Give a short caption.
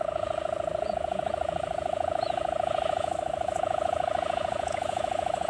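Sendaren kite hummer on a flying tanggalan kite, droning steadily in the wind with a fast, even pulsing buzz. This is the 'dompeng' voice, tuned to sound like a small diesel engine.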